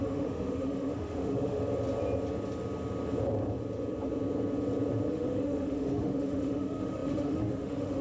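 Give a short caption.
Steady running noise of an ICE high-speed electric train heard inside the driver's cab, with constant electric hums over a rumbling undertone.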